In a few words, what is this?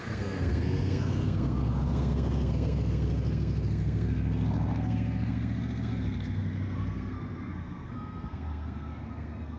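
siren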